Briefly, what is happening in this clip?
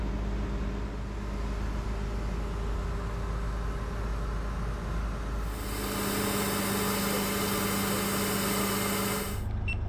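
Sherp amphibious ATV's Kubota diesel engine idling steadily.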